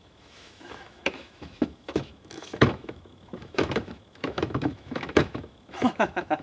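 Irregular knocks and clunks as a long metal pipe is handled and set against a quad ATV, with a quick run of rattling clicks near the end.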